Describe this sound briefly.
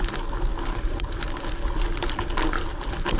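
Electric mountain bike riding along a gravel forest road: steady tyre noise with frequent clicks and rattles.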